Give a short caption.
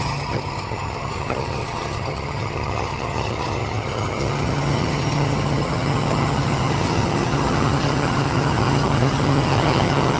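IMT 542 tractor's diesel engine running steadily while it drives a SIP Tornado 40 corn picker harvesting maize, a deep, even engine hum.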